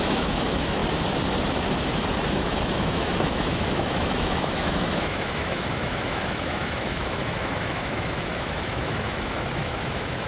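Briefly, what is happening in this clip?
Water rushing steadily and loudly, a continuous roar with no breaks.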